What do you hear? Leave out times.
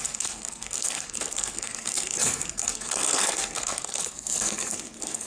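Plastic and paper packaging crinkling and rustling in the hands as chains are unwrapped from their white packets, in irregular handling bursts.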